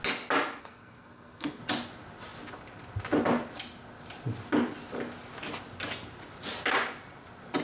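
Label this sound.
gear and screwdriver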